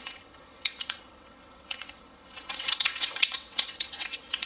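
Irregular crinkling clicks from the plastic MRE flameless ration heater bag handled in the hands, just after water has been added to start the heater. The clicks come in a few short clusters, thickest near the end.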